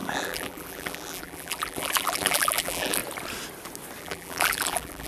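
A wooden stick jabbing and stirring in a hole in pond ice: water and slush sloshing, with irregular knocks and crunches of broken ice.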